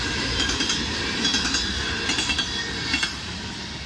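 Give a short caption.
CSX coal train's hopper cars rolling past at close range: a steady rumble of wheels with clickety-clack over the rail joints.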